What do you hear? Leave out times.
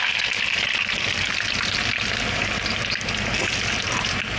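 Frozen croquettes deep-frying in very hot oil in a small saucepan.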